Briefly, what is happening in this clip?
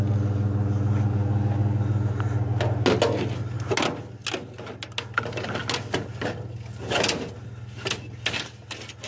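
An engine idling steadily, with scattered scrapes and knocks as a window screen frame is handled and set onto a load of scrap.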